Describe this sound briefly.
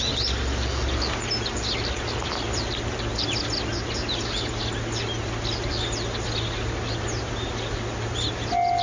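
Many small birds chirping, short high calls in quick succession, over a low steady hum.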